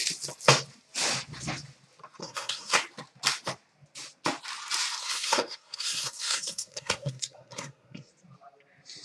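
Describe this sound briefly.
Trading card packs being opened and cards handled on a glass counter: a run of sharp clicks and rustles.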